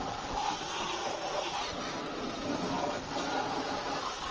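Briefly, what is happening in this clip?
Pressure washer running, its spray gun blasting water into the dirty evaporator coil and fins of a window air conditioner: a steady, loud hiss of spray.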